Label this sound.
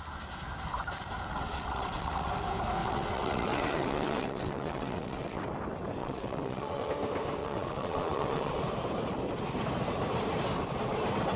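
diesel train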